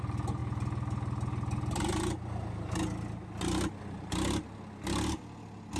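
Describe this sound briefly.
Swaraj 963 FE tractor's three-cylinder diesel engine started with its silencer removed, running on an open exhaust.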